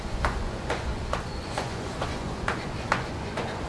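Feet landing from star jumps (jumping jacks), a regular light thud a little over twice a second, over a low steady hum.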